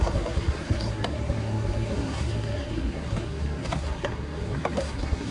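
Steady low rumble of a boat on open water, with a faint even hum and a few scattered light clicks.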